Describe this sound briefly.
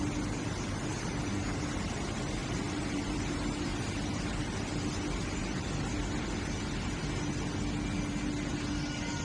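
Embroidery backing paper production line running: the fibre drum machine and its belt drives give a loud, steady mechanical noise with a steady hum.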